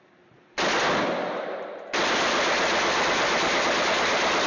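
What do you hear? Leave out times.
A compact automatic firearm fired on an indoor range.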